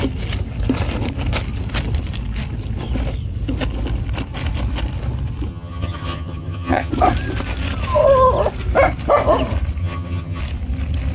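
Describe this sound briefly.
A group of puppies eating off a plastic sheet: scattered clicks of chewing and nosing at the food over a steady low rumble.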